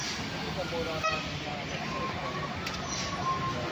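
Heavy vehicles' engines running in low gear as they climb a steep hairpin bend. A short horn toot sounds about a second in, then a thinner steady horn tone is held through the second half.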